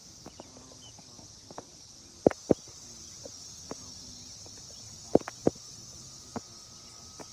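Steady high-pitched drone of a periodical cicada chorus (Brood X). Two pairs of sharp close knocks cut through it, about two and a half and five and a half seconds in.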